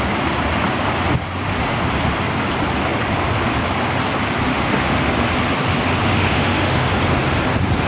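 Rain-swollen storm runoff rushing down a concrete drainage channel and into a culvert: a steady, loud rush of water.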